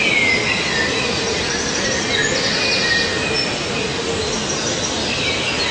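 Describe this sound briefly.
Forest ambience of many small birds chirping and whistling, overlapping and continuous.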